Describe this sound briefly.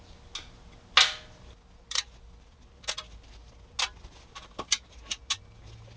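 Scattered light clicks and taps from handling a stamped-steel transmission pan and wiping it with a shop towel, about nine in all at uneven spacing.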